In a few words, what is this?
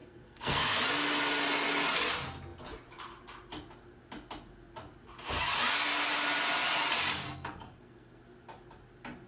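power drill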